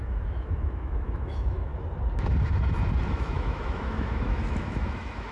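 Low, steady rumble of a distant jet airliner. About two seconds in, the sound changes abruptly to a louder rumble with added hiss.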